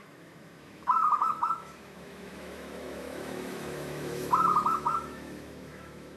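Zebra dove (perkutut) cooing: two short phrases of a few quick notes each, about three and a half seconds apart. A low rumble swells and fades in the background between them.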